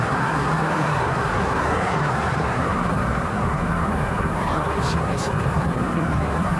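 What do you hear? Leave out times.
Engine and road noise heard from inside a moving vehicle's cabin, a steady low hum over tyre rumble. A little after a sudden brief drop in level.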